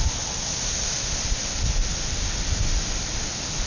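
Wind blowing across the microphone: a steady rushing hiss with irregular low buffeting thumps.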